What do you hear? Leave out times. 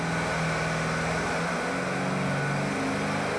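Carbureted 350 cubic-inch small-block Chevy V8 running loud on an engine dyno during a power pull, its revs climbing under load.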